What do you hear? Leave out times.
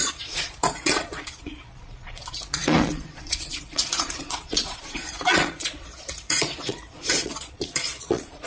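Metal forks clicking and scraping against food trays while two people eat instant noodles fast, in irregular clatters with eating sounds between them.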